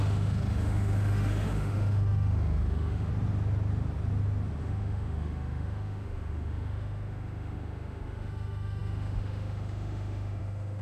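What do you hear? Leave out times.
A vehicle engine running steadily at low speed, a continuous low hum.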